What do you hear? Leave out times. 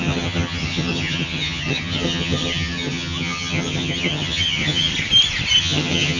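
A flock of small swirling birds chirping constantly, many high calls overlapping.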